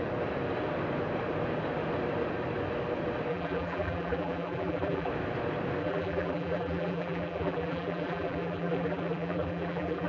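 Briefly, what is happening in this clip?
Freight train's cars rolling across a viaduct: a steady rumble of wheels on rail with a low, even hum underneath.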